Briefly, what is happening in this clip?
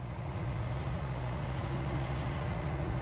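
EMD SW1500 switcher locomotive's diesel engine running as it approaches hauling freight cars, with wheels clicking over the rail joints.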